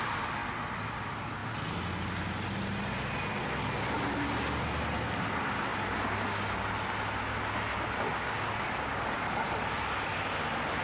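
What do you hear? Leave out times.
Road traffic at a street intersection.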